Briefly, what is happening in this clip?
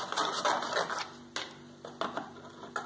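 Scissors snipping through thin cereal-box cardboard.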